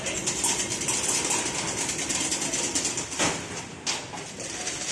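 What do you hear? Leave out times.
Servo-driven chain link fence weaving machine running, spinning 4 mm galvanized wire into 50 mm diamond mesh.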